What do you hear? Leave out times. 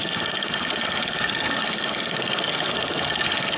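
1929 Meccano vertical-boiler model steam engine running steadily, belt-driving a Mamod WS1 workshop set.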